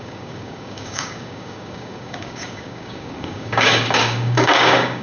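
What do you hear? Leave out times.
Small spring-loaded snips clipping the excess latex off a turkey mouth call: a couple of quiet snips.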